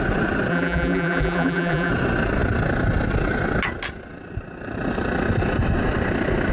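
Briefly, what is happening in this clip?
Svea 123 brass white-gas stove burning steadily at a pretty high setting, its burner giving a continuous engine-like rush.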